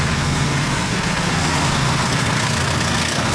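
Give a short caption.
A convoy of British Rail Class 20 diesel locomotives.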